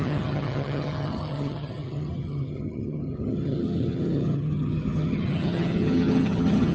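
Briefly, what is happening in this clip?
A red angkot minibus drives past close by.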